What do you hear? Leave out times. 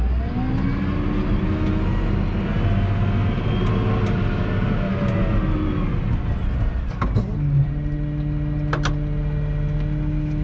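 Massey Ferguson 7718S tractor's six-cylinder diesel engine heard from inside the cab.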